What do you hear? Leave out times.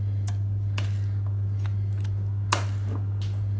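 A spoon clinking and tapping against dishes as diced avocado is spooned onto nachos: about six short sharp clicks, scattered.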